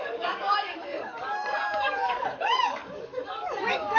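A group of women's voices chattering and calling out over one another, indistinct. About three-quarters of the way through, one voice gives a high exclamation that rises and falls.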